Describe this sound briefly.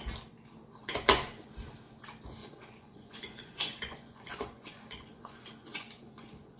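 Eating sounds close to the microphone: chewing and mouth sounds on fried chicken, with a metal fork clicking against a plate. Scattered short clicks throughout.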